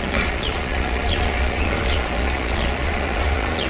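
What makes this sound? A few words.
diesel railcar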